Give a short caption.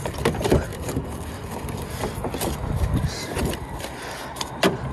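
Steel plugging chisel chipping and scraping old mortar pointing out of a brick joint above lead step flashing. It comes as scattered knocks.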